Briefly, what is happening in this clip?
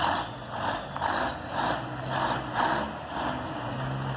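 1977 Peterbilt 359's diesel engine working under load while its rear drive tires spin in soft grass.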